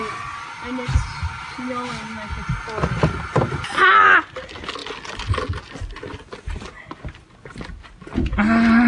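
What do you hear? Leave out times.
Indistinct voices.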